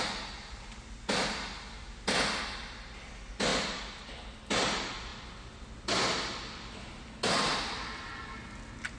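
A run of seven sharp knocks, one about every second and a quarter, each trailing off over about half a second, followed by a short click near the end.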